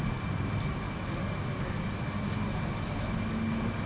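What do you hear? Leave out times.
200 Series Shinkansen heard from inside a passenger car as it moves slowly along a station platform: a steady rumble of the running gear with a low motor hum that rises in pitch as the train picks up speed. A couple of faint clicks.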